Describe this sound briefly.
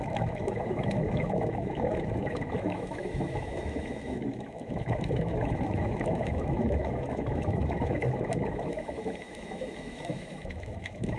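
Scuba regulator breathing heard underwater.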